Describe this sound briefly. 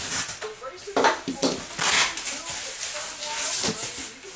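Cardboard case being handled and opened: rustling, scraping and a few sharp knocks.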